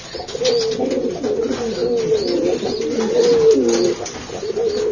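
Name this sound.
pigeon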